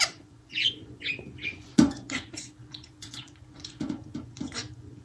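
Budgerigar chirping and chattering in short, quick calls, with a few sharp taps on a wooden cabinet front, the loudest near the start and about two seconds in.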